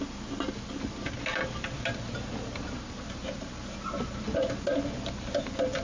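Handling noise from a slow cooker's metal housing being turned over in the hands: scattered light clicks and knocks, with a cluster of them near the end.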